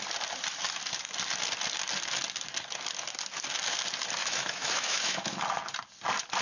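Plastic packaging crinkling and rustling steadily as it is handled and pulled out of a cardboard box, thinning to a few short rustles near the end.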